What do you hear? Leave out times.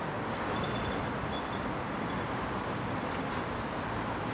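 Steady motor-vehicle and traffic noise from around a ferry terminal.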